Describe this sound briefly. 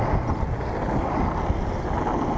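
Longboard wheels rolling over rough asphalt: a steady, loud rumble picked up through the deck, mixed with wind buffeting the microphone.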